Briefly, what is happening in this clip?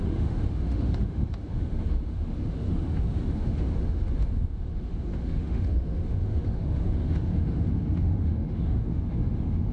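Steady low rumble in the passenger cabin of an Airbus A380 taxiing on the ground, engines at taxi power and wheels rolling.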